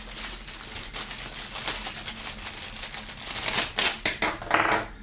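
Clear plastic bag crinkling and rustling as a coiled shisha hose is worked out of it, with many small irregular clicks.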